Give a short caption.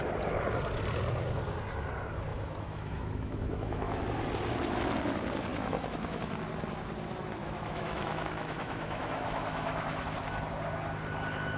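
Bell AH-1F Cobra helicopter in manoeuvring flight: its two-bladed main rotor beats steadily over the turbine, the tone sweeping up and down as it banks and turns.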